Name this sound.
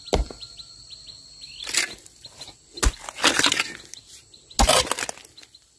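wood chopping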